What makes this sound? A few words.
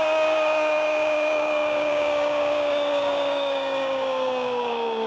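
commentator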